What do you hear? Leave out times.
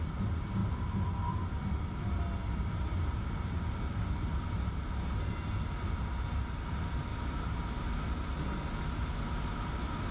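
2010 Kinki Sharyo electric light-rail car running along the track, heard from on board.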